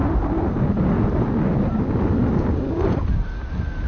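Wind buffeting the microphone of a GoPro on a moving bicycle: a loud, continuous, uneven low rumble. About three seconds in, a faint thin whistle-like tone holds for under a second.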